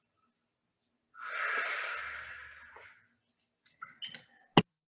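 A woman's long, breathy exhale lasting about two seconds, fading out, followed near the end by a few soft taps and one sharp click.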